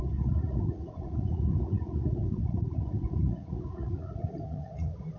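Irregular low rumbling and rubbing from a handheld phone's microphone being handled, easing off about three and a half seconds in to a quieter steady hum, with one sharp click about four and a half seconds in.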